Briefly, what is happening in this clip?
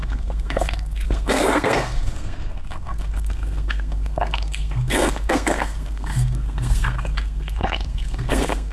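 Close-up eating sounds: thick noodles in black bean sauce being slurped and chewed, with a few long slurps spread through and many short wet mouth clicks and smacks of chewing between them.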